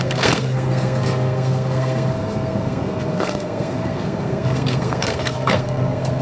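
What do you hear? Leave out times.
Groceries knock now and then as they are set down in a plastic shopping cart, over a steady low electrical hum.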